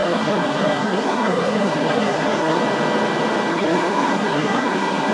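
Cosori 26-quart Wi-Fi air fryer oven running steadily while it preheats: an even fan whir with a faint hum.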